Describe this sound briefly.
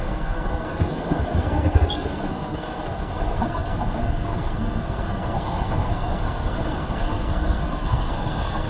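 Busy warehouse-store ambience: a steady low rumble of shopping trolleys rolling over the concrete floor under the murmur of shoppers' voices.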